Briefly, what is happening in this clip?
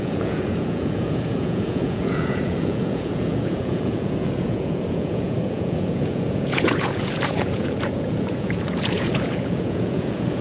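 Steady rushing noise of wind and water outdoors.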